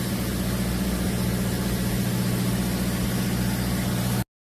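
A fishing boat's engine running steadily, a constant low hum with engine noise over it, which stops abruptly about four and a half seconds in.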